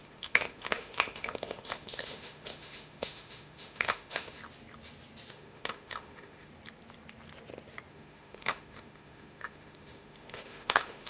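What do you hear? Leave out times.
Fennec fox eating dry kibble and mealworms from a steel bowl: irregular sharp crunches of chewing, coming in small clusters with short pauses between.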